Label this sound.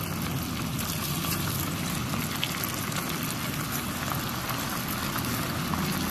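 frying oil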